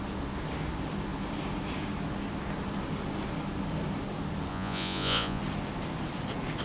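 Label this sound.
straight razor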